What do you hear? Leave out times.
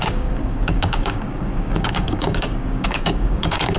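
Continuous typing on a Topre REALFORCE R2 keyboard with non-silenced 45 g electrostatic capacitive switches: a dense run of key clacks, with a couple of brief pauses.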